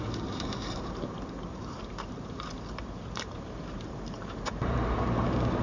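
A person biting into and chewing a soft chicken burger, with small mouth clicks. Under it runs a low steady rumble that gets louder near the end.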